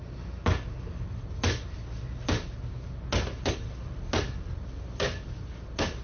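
Basketball dribbled on a hard indoor floor: about nine sharp bounces at roughly one a second, with two close together about three seconds in.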